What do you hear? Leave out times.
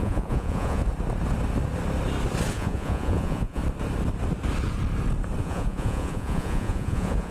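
Motorcycle engine running while being ridden, heard from the rider's seat, with heavy low rumble from wind on the microphone.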